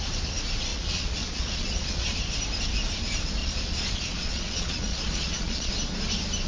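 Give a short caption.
Many birds calling at once in the trees, a continuous high-pitched din of overlapping calls, over a steady low rumble.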